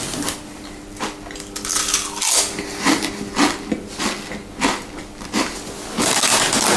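Potato chips being bitten and chewed, a few separate crunches, the loudest a little under two and a half seconds in. Near the end a hand rummages in the plastic chip bag, a denser run of crackling.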